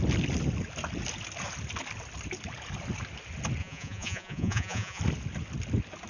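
Wind buffeting the microphone in uneven gusts, over sea water lapping, with a few light clicks.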